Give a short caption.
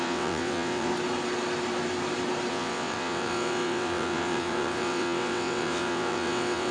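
A workshop machine running steadily: a motor hum over a hiss of noise.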